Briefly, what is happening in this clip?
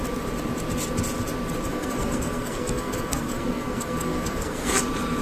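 Small paintbrush scrubbing the plastic brush-holder end cap of a small DC motor: a faint, scratchy brushing with many tiny ticks.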